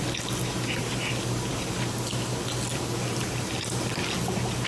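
A person chewing a mouthful of turkey leg meat, with faint scattered wet mouth clicks and smacks over a steady low hum.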